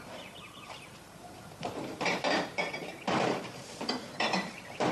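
Pots and crockery clattering and knocking as someone rummages through a low kitchen cupboard. It is a quick run of short knocks and clinks, starting about two seconds in.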